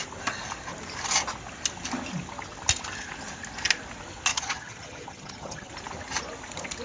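Scattered light clinks and taps of steel plates and bowls being handled, over a faint steady hiss.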